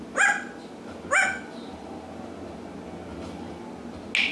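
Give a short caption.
African grey parrot imitating a dog's bark.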